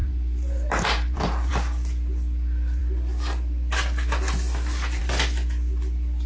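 Paper banknotes rustling and a few light clicks and taps as cash is handled, the sharpest click about a second in; a steady low hum underneath.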